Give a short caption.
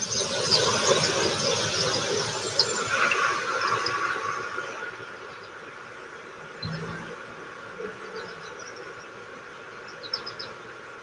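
Outdoor hillside ambience from the film's own soundtrack, heard through a video call's screen share.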